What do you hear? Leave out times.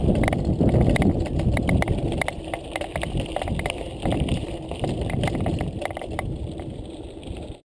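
Mountain bike rolling over a loose stony gravel track: tyres crunching and the bike rattling over the stones, with wind rumbling on the camera microphone.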